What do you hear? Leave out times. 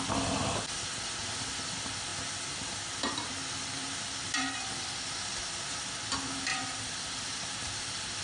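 Oil sizzling steadily in an aluminium pot of frying onions and whole spices.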